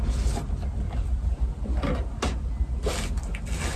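A cardboard shoe box lid being lifted off and the contents handled: brief scraping and rustling, with one sharp knock about two and a half seconds in, over a low steady hum.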